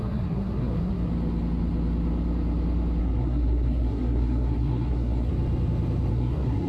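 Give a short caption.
Mercedes-Benz Citaro O530 LE bus's 12-litre OM457hLA inline-six diesel heard from inside the passenger cabin, pulling under load through its ZF Ecolife automatic gearbox.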